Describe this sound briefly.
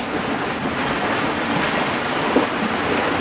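Steady rushing outdoor noise with no distinct events, like wind or running water.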